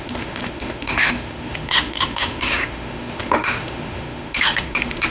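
A metal utensil stirring a thick mayonnaise sauce in a bowl, scraping and clicking against the bowl's sides in irregular short strokes.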